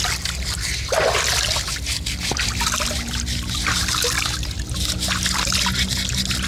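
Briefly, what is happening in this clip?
Water trickling and dribbling softly as one person scrubs another's wet hair over a plastic basin, with small scattered drips and splashes.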